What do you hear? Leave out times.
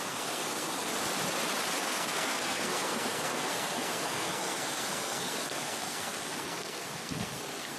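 Steady rush of wind and tyre noise from a road bike descending.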